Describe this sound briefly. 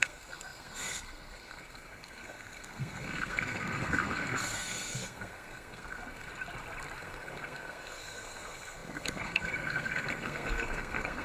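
Scuba diver breathing through a regulator underwater.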